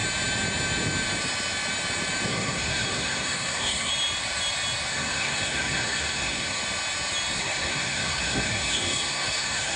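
Hougen HMD150 magnetic drill running under load, its motor and gearing driving an annular cutter through thick steel plate. The sound is a steady, even whine with several high fixed tones.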